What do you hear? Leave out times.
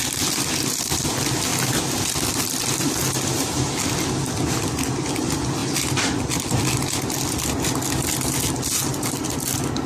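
Clear plastic packaging crinkling and rustling in the hands as a silicone bra is unwrapped, with a few sharp clicks.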